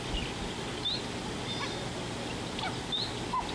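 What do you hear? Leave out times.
Wild birds calling.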